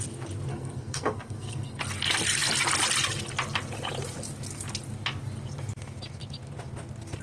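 Engine coolant splashing and trickling out of the intake manifold's sensor port as the coolant temperature sensor is pulled and the new one put in, with a short gush about two and a half seconds in. A few sharp clicks of the sensor and metal parts come through it.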